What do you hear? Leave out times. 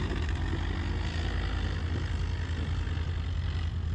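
ATV engines: one idles with a steady low drone throughout.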